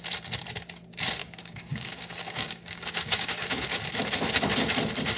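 Thin plastic bag crinkling and crackling in rapid small clicks as it is handled and shaken to empty dry cake mix into a mixing bowl.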